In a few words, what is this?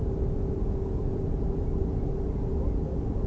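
hum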